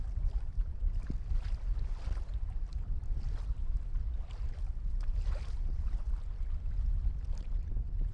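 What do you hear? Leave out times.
Wind buffeting the microphone with a steady low rumble, over water splashing and slapping against a sea kayak's hull as it is paddled through choppy water.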